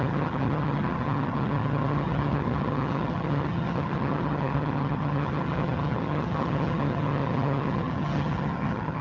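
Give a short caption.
ZSU-23-4 Shilka tracked anti-aircraft vehicle's diesel engine running steadily as the vehicle inches forward, with a steady high whine over the rumble.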